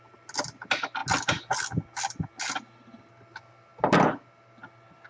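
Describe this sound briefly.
Hand tools being handled: a quick run of about seven sharp metallic clicks and clatters.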